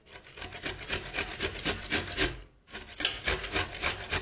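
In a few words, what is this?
grater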